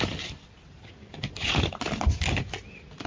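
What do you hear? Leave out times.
Scissors snipping a plastic mesh net bag, heard as scattered short snips and crinkles of the net and its label.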